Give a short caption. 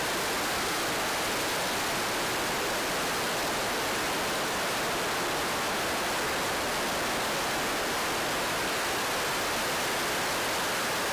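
Strings of firecrackers going off without a break.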